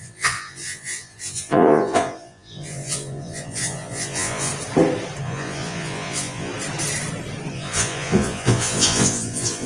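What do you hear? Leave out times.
Kitchen tap running into the sink.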